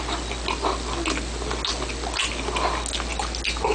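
Close-up chewing while eating sausage by hand: irregular mouth clicks and smacks, a few sharper ones past the middle and near the end.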